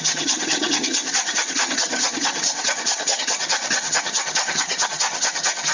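Peeled raw potato grated on a flat stainless steel grater: a steady rasping scrape in quick, even strokes, about six a second.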